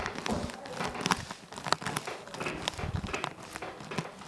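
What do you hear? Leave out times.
Clothing and a treatment-table cover rustling, with scattered small clicks and creaks, as hands press and shift over a patient's back.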